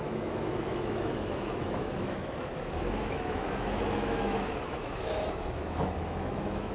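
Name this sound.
backhoe loader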